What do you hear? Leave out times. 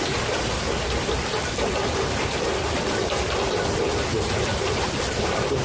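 Steady rain falling in a thunderstorm.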